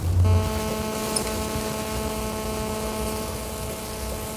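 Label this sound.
hum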